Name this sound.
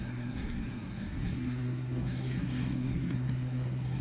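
electric locomotive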